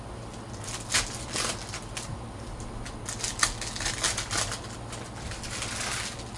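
Foil trading-card pack wrappers faintly crinkling and rustling as they are handled and torn open. A few short crinkles and snaps are scattered through, with a longer rustle shortly before the end.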